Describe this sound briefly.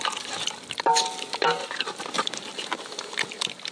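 Wooden ladle stirring and scooping stew in an enamel pot and tipping it onto an enamel plate.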